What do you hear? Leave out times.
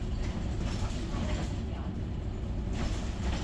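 Scania OmniCity city bus on the move, heard from inside the passenger saloon: a steady low engine and road rumble with frequent rattles and knocks from the bodywork and fittings.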